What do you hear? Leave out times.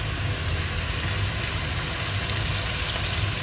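Chicken drumsticks and onions sizzling faintly in oil in a tagine pan, a steady frying hiss with a few light clicks.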